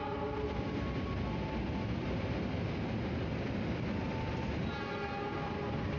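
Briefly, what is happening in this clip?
Passenger train running through the station with a steady rumble, and the locomotive's horn sounding four short blasts.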